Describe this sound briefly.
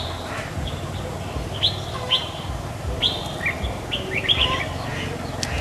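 Red-whiskered bulbuls calling: short, sharp, upward-flicking chirps, a dozen or so scattered irregularly, over a low steady rumble.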